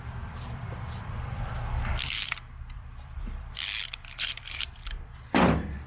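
Ratchet wrench loosening the nut on an Enduro joint's rebuild tool: a few short ratchet clicks, then one loud sharp knock about five and a half seconds in, over a steady low hum.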